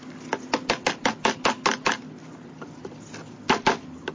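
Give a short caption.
Claw hammer striking a wooden block held against damp bentonite refractory mix in a wooden form, in quick bursts of two to five sharp knocks with short pauses between them. The mix is being tamped into a more rectangular shape.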